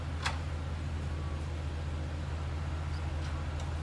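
Chevrolet Camaro SS V8 idling with a steady low rumble through a cat-less exhaust with long-tube headers and no mufflers. A sharp click sounds about half a second in.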